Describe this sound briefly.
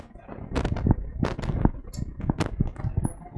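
Irregular clicks and rustling with a few short hisses, scattered unevenly and without any rhythm.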